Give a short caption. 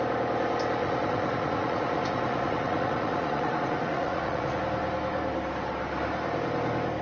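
Boat engine running steadily.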